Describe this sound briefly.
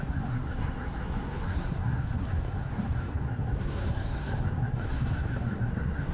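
Motorcycle engines idling in stopped traffic.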